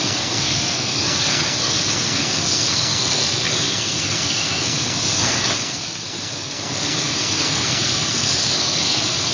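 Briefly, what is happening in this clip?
High-frequency panel-gluing machine and its automatic feeding table running: a steady, loud mechanical drone with a hiss, easing off briefly a few times.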